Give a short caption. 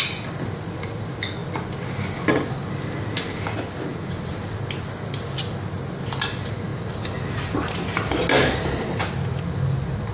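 Plastic parts of a scale model aircraft kit being handled and pressed together, with hobby tools set down: irregular sharp clicks and taps with soft rustling between them.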